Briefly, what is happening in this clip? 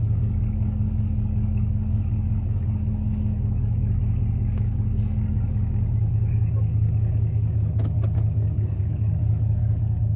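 2016 Camaro SS's V8 idling steadily, heard from inside the cabin, with a few faint clicks.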